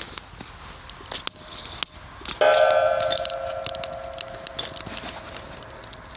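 A piece of metal cookware is knocked once about two and a half seconds in and rings with a clear, bell-like tone that fades away over several seconds. Before it come scattered small clicks and crackles.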